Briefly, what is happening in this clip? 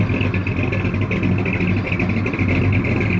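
Chevrolet Chevelle SS V8 running at a steady idle, a low even engine note.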